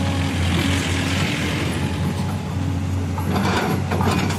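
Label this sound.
excavator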